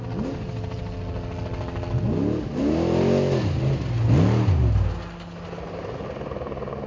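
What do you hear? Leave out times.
Trophy truck engines revving hard as off-road race trucks go by on a dirt course, the pitch rising and falling in repeated surges.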